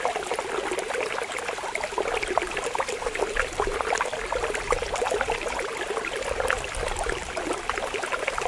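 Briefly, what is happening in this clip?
Oil sizzling in a frying pan around frying patties: a steady crackling hiss that does not change.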